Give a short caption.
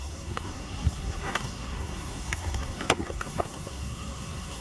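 Outdoor background noise.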